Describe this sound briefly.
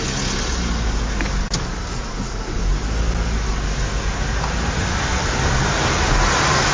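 Car engine and tyre noise heard from inside the cabin as the car drives off: a steady low rumble.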